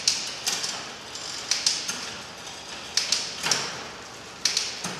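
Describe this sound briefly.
Specialized Stumpjumper mountain bike drivetrain being tested for shifting: the chain runs over the spinning rear cassette while the rear derailleur shifts it from cog to cog.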